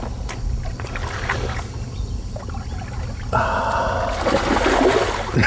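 A hooked carp thrashing as it is scooped into a landing net in shallow water: water sloshing around the net, then a few loud splashes near the end.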